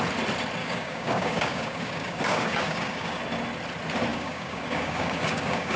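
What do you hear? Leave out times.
Ford Model T's four-cylinder engine running as the car rolls over the loose wooden deck planks of a suspension bridge. The boards rattle and knock irregularly under the tyres.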